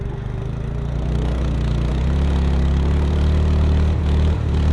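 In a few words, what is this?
drone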